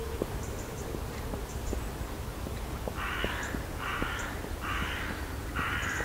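A crow cawing five times, harsh calls just under a second apart, starting about halfway through.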